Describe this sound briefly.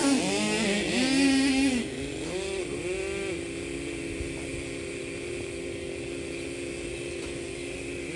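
Small nitro-fuel RC car engine running, its pitch rising and falling again and again as the throttle is opened and closed.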